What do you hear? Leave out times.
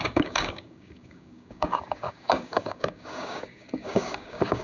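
Plastic slime tub being handled and its lid pried off: a series of sharp plastic clicks and knocks with scraping and rustling between them.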